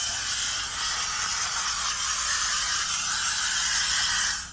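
Steam cleaner wand jetting steam over a truck cab's dashboard: a steady, loud hiss that cuts off about four and a half seconds in.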